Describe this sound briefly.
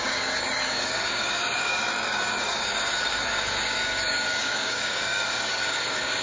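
Handheld electric circular saw ripping lengthwise through a thick driftwood log slab, its motor running at a steady whine under the blade's continuous cutting noise.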